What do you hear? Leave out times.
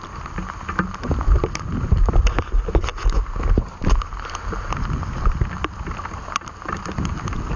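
Heavy rain spattering on the camera as many sharp ticks over a steady hiss, with wind buffeting the microphone as a deep rumble.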